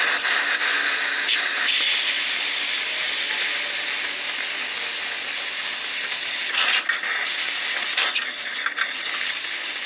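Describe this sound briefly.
Oxy-acetylene cutting torch hissing as it cuts through the steel bumper, with sharp crackles as the molten metal blows out.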